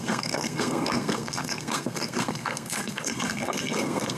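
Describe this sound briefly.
Close-up mouth eating sounds: crunchy biting and wet, smacking chewing of a crispy hash brown and cheese-sauce-dipped chicken nuggets, a dense run of rapid clicks and crunches.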